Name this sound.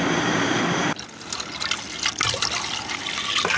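water splashing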